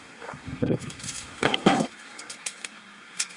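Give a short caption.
Split wood chunks knocking and clattering against each other as they are handled on a pile, in a few separate bursts with small clicks between.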